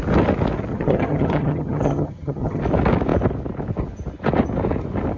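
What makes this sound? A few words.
wind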